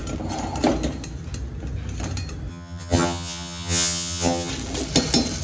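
A spatula scraping and knocking against a steel kadhai, with a few sharp knocks, as a semolina handvo that has stuck to the steel pan is loosened and flipped.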